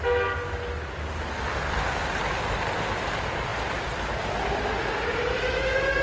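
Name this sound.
traffic and siren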